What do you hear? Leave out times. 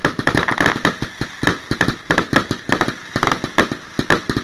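Fireworks going off in a rapid, continuous barrage of sharp cracks and bangs, with a few much louder booms among them.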